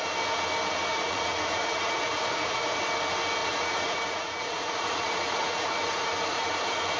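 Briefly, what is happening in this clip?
Harrison 140 lathe running under power feed while a carbide tool takes a light finish cut along a metal bar turned between centres, with a steady whine.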